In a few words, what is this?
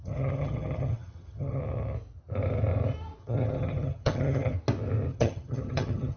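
dog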